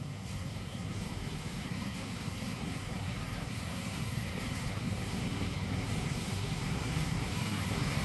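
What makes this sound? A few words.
excavator engine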